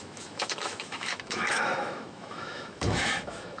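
Handling sounds of a cordless drill and a wooden dowel: a few light clicks and a brief rubbing, then a single knock about three seconds in as the drill is set down on the workbench. The drill motor is not running.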